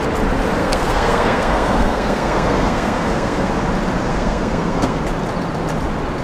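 Jet airliner engines rumbling steadily as a plane passes, with a faint steady whine running through it, easing off slightly near the end.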